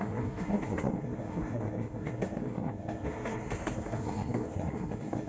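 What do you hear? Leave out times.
Passenger train running along the line, heard from leaning out of a coach: a steady rumble of the wagons with irregular clatter of the wheels over the rails.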